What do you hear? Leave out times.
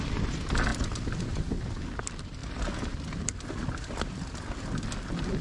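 Mountain bike ridden along a rough dirt trail: wind buffeting the microphone, with the bike rattling and clicking over the bumps.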